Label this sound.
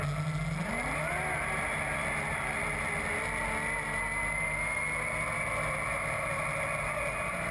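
snowmobile engine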